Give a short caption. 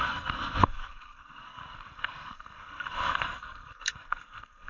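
Water lapping around a small open boat, with the scattered clicks of a spinning rod and reel being handled while a popper lure is cast and retrieved.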